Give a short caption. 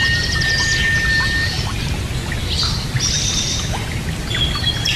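Cockatiels chirping and whistling: many short high chirps and warbles.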